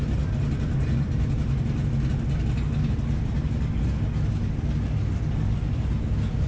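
A vehicle engine running steadily, a low, even rumble that holds without revving.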